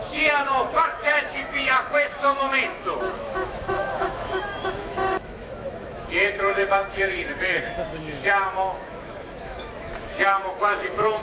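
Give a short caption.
Speech: people talking, in phrases with short pauses.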